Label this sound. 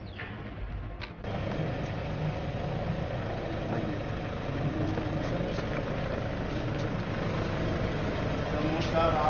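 people talking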